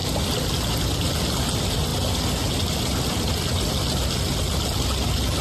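Garden pool fountain and water feature running, a steady trickling and splashing of falling water.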